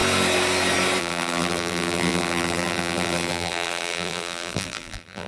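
Hoover Junior 119 upright vacuum cleaner running steadily on carpet, then switched off a little past halfway so that the motor winds down and falls quiet. A few sharp knocks follow near the end.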